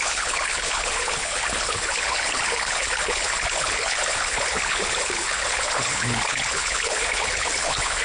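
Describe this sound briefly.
Shallow creek water trickling and running steadily over stones.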